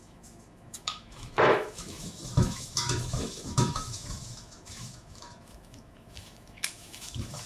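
Stainless steel mixing bowl knocking and rattling as oiled potato pieces are stirred in it with a spatula. The loudest knock comes about one and a half seconds in, a cluster of knocks follows over the next couple of seconds, and there is one last sharp click near the end.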